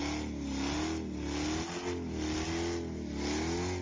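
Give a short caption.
Dodge Challenger Hellcat's supercharged V8 doing a burnout.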